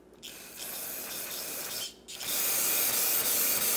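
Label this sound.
spray can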